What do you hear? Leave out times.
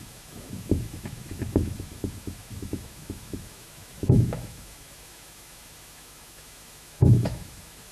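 Steel-tip darts striking a bristle dartboard.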